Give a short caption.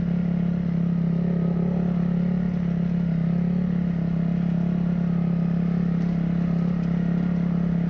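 Dirt bike engine running at one steady pitch under constant throttle.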